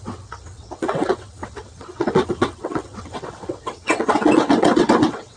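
Rubber air-intake snorkel being twisted and pulled by hand off the carburetor throat of a Honda Recon 250 ATV: a run of short, irregular rubbing and clicking handling noises, busiest about two-thirds of the way through.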